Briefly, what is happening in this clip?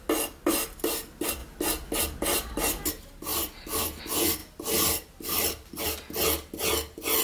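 Hand wire brush scrubbing flaky rust off a rusted steel knife blade.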